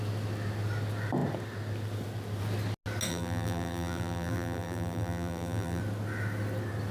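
A spoon knocks once, sharply, against a dish about a second in, and there is a lighter click a little after the middle, while thick masala paste is spread on raw fish steaks. A steady low hum sits underneath.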